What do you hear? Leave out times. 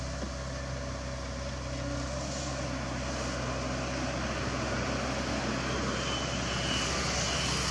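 CAT 305.5E2 mini excavator's diesel engine running steadily as it digs and swings loads of soil.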